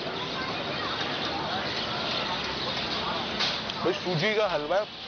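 Street traffic noise, a steady din of passing vehicles, with a person's voice breaking in about three and a half seconds in and again near the end.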